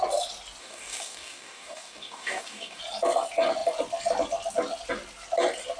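Tap water running into a sink while a pot and a ladle are scrubbed with a sponge and rinsed. The first half is quiet; from about three seconds in come quick bursts of splashing and scrubbing.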